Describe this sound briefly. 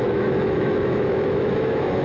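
Crate modified race car's V8 crate engine heard from inside the cockpit, running hard at racing speed.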